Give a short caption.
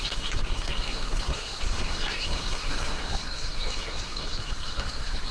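Countryside ambience: birds calling over a steady, rapidly pulsing high-pitched insect chorus, with a low rumble underneath.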